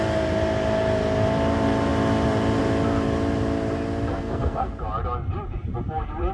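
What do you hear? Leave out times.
A motorboat's engine running steadily under way, held short of full throttle.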